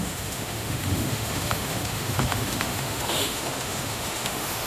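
Steady rain falling on the ground and vegetation, with a few separate drops striking close by.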